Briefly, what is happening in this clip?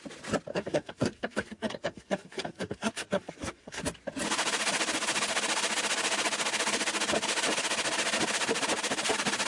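Small hand plane cutting a spruce cello top during rough arching, scraping across the wood. Long runs of rasping strokes come first.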